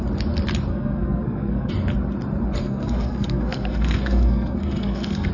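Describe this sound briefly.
A craft knife cutting into a dry, hard bar of soap, with repeated crunching and crackling as small cubes and slices break off, over a steady low hum.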